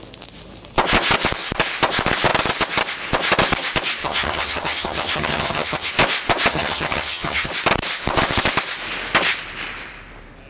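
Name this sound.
firecracker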